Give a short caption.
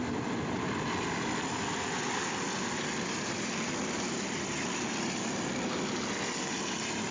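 Racing kart engines running flat out on track, a steady buzzing drone mixed with wind noise.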